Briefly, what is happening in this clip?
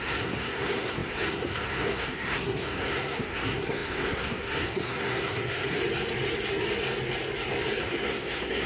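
Coffee beans tumbling and rattling inside a hand-cranked stainless-steel drum roaster as it turns over a gas flame during roasting: a steady, dense patter of small clicks.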